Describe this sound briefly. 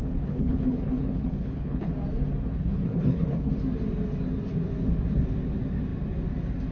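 Alstom Citadis Luas tram running, heard from on board: a steady low rumble.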